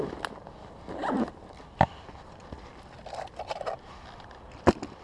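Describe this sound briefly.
Irregular scraping and rustling from fishing gear being handled and moved about, with a few sharp clicks and knocks.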